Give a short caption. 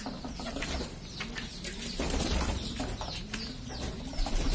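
A flock of domestic pigeons cooing, with wings flapping now and then and many small clicks of beaks pecking grain off a concrete floor.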